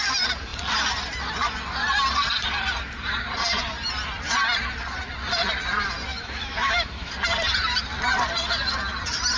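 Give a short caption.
A large flock of migrating wild geese calling overhead in flight, a dense chorus of many overlapping short honking calls.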